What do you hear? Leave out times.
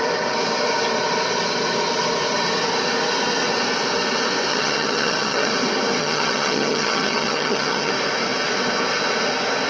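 Steady loud rushing noise.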